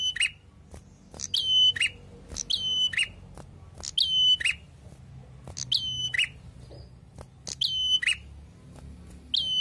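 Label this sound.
tailorbird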